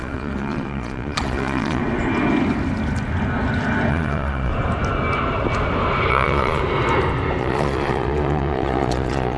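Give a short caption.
An airplane passing overhead: a loud, steady rumble whose pitch slowly shifts as it goes over.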